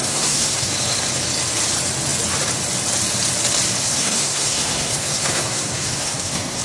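Beaten eggs frying over fried tortilla pieces in a hot pan: a steady sizzle.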